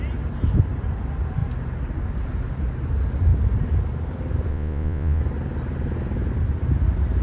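Low drone of two distant helicopters approaching, with wind buffeting the microphone.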